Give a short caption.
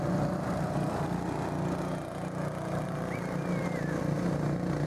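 Racing lawn mower engines running hard as the mowers lap a dirt track, a steady drone that dips briefly now and then.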